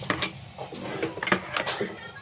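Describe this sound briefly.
Utensils and dishes clinking and knocking irregularly, a dozen or so sharp clinks, as curry is spooned out and served into glass bowls.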